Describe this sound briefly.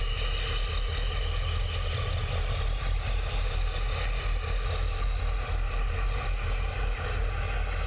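Boat engine running steadily, a loud continuous drone with a deep low rumble underneath.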